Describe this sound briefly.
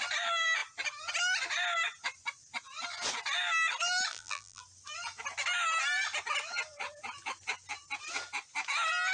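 Ameraucana chickens calling over and over, clucking and crowing, with short pauses between calls.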